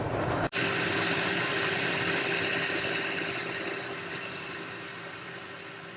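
Boxford lathe running while a boring tool cuts the bore of a metal collet holder, throwing off curls of swarf: a steady machine hum with a hissing cutting noise. The sound starts abruptly about half a second in and eases off slowly toward the end.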